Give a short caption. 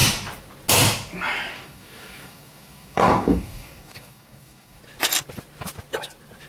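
Five hard hammer blows on the glued plastic casing of a CRT degaussing wand, cracking it open.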